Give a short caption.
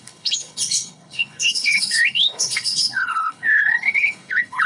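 White-rumped shamas calling.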